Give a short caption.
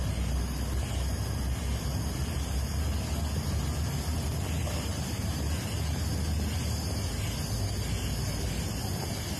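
Steady, even hiss of ambient noise with a low rumble underneath, with no distinct events.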